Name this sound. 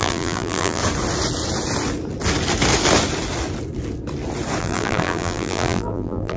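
plastic bag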